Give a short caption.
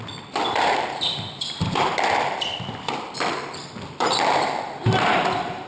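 Squash rally.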